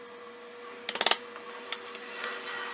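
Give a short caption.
Light claw-hammer taps on a cut-off nail used as a punch, driving the crimped terminal pins out of a plastic 20-pin ATX power connector held in a vise.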